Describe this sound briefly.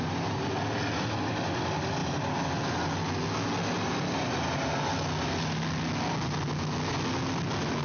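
Figure-eight race cars' engines running and revving together, a loud, constant din with the engine notes shifting up and down.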